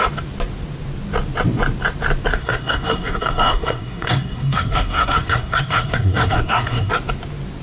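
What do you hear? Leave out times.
Metal-tipped stylus scraping into pressed eyeshadow and crumbling it out of the palette pans. It makes a run of small dry scratches and crumbly clicks.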